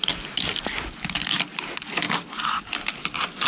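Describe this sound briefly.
Fillet knife cutting a crappie on a plastic cutting board: an irregular run of short cutting and scraping strokes as the blade works along the fish's bones. The blade hitting the bone is the sign that the cut is following the skeleton closely.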